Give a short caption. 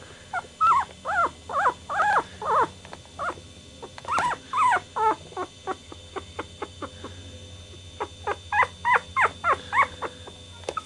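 Very young puppies crying.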